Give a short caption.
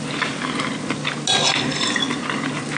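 A metal spoon scrapes and clinks against a plate while scooping curry and rice.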